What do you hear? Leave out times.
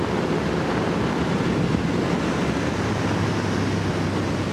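Triumph Speed Twin's parallel-twin engine running under way.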